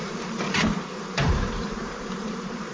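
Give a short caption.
Honeybee swarm.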